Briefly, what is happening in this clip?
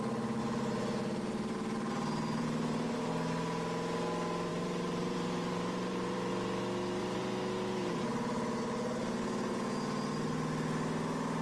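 Supercharged 5.3-litre V8 of a Chevrolet Silverado running under load on a chassis dyno.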